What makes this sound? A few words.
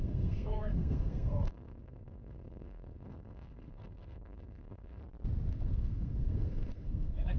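wind noise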